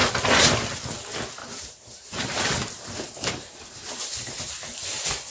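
Straw bedding and a paper sack rustling and crackling in irregular short bursts as a puppy noses at the sack and shifts about on the straw.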